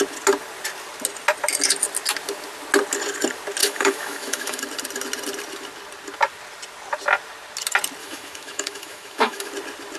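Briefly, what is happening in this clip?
Clicks and taps from handling the stone-holder arms of a KMFS Rival knife sharpening jig and turning the adjuster on its threaded rod.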